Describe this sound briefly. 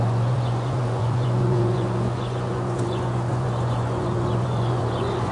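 Outdoor backyard ambience: a steady low hum runs throughout, with faint, short high chirps of small birds scattered over it.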